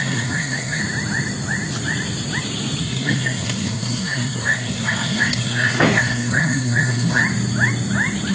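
An animal calling in a fast run of short, curved chirps, about four a second, thinning briefly about three and a half seconds in and then picking up again. A steady high insect-like drone runs behind it, and there is a single sharp tap about six seconds in.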